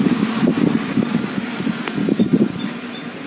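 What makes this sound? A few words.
puppy lapping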